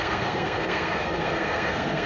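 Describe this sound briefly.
A DF200 diesel-electric locomotive hauling the Seven Stars in Kyushu train approaches, passes close and moves away.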